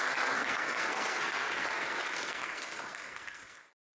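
Audience applauding with dense clapping, which tapers off slightly and then cuts off suddenly near the end.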